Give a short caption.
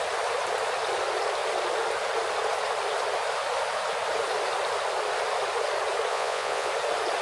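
Shallow creek water flowing and burbling over rocks in a steady rush.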